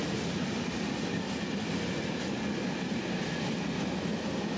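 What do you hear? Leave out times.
Aggregate hopper wagons of a freight train rolling past close by.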